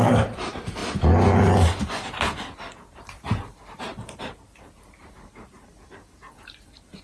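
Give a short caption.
Two puppies, an Alaskan Malamute and a golden retriever, growling in play during a tug of war.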